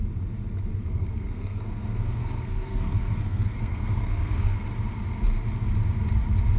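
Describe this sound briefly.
Peugeot 208 GTi's 1.6-litre turbocharged four-cylinder engine running on track under load, heard from inside the cabin as a deep, steady rumble mixed with road noise.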